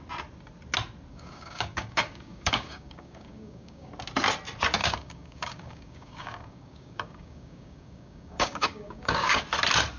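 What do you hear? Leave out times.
Plastic housing and internal parts of a portable CD player being handled and pried apart by hand: irregular clicks, clacks and scrapes of plastic in clusters, with quieter gaps between.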